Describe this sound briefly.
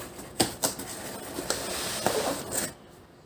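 A cardboard shotgun box being handled and closed.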